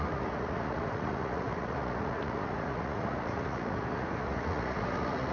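Steady city street noise: a low rumble of idling engines and traffic, with a faint steady hum. It drops a little just before the end.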